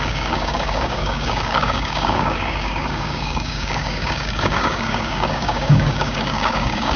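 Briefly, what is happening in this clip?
Battery-powered plastic toy train running on its plastic roller-coaster track: a small electric motor driven by two AA cells whirring steadily.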